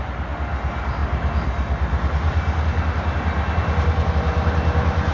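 A diesel locomotive, the EMD engine of a CSX GP38-2 working a mother/slug set, running under load as the set starts to move. It makes a low, rapidly pulsing rumble that grows steadily louder.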